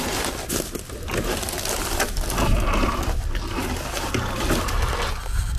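A 1/10-scale RC rock crawler climbing over boulders: its tyres scrabble and crunch on rock and dry leaves, with scattered small crackles and clicks over a low steady rumble.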